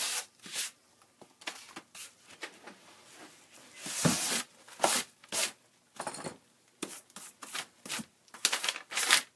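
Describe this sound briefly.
Irregular dry rubbing and scraping strokes as detached cloth-covered book cover boards are handled and slid over a paper-covered work table.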